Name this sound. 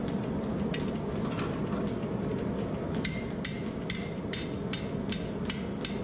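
hammer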